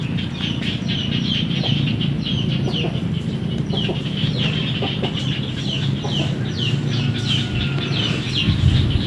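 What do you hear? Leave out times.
Chickens clucking in the background, with a steady stream of rapid high chirps.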